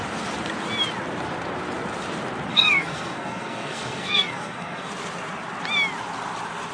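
Hidden kitten meowing in distress: four short, high cries, one about every second and a half, over a steady background hiss.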